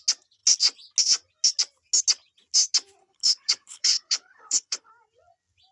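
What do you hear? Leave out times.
Calf suckling straight from a goat's udder.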